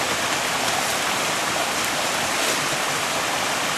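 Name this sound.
stream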